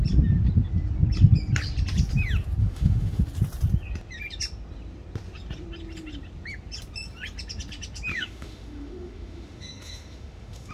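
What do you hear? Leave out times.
Wild pigeons cooing, a series of low calls that each rise and fall, over the scattered high chirps of small birds.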